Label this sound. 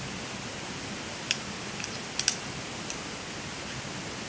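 knitting needles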